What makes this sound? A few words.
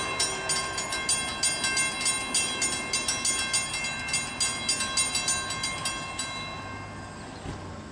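crossing bell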